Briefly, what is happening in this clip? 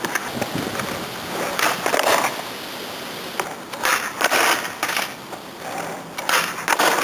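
Skateboard on rough concrete: the wheels rolling, with repeated sharp clacks from the tail popping and the board slapping back down as flip tricks are landed and bailed.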